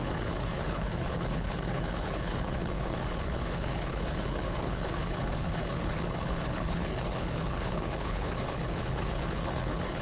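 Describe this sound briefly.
Steady flight-deck noise in a Boeing 777 cockpit.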